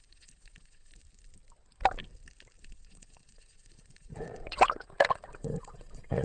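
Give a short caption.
Underwater water noise picked up by a spearfisher's camera: sloshing and bubbling.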